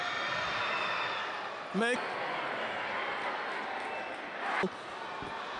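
Steady crowd noise in a basketball arena during free throws, with one sharp knock about five seconds in.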